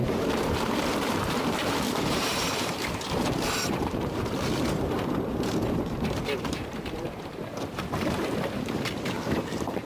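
Wind buffeting the microphone and water rushing along the hull of an Islander 26 sailboat sailing fast in a strong breeze, with a few short knocks from the deck and rigging.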